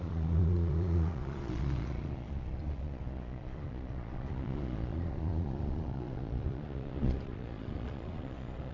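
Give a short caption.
City street traffic.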